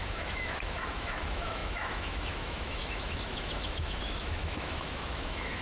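Wild turkey gobbling: a rattling call lasting about two seconds, then a quick run of short, high notes about three seconds in.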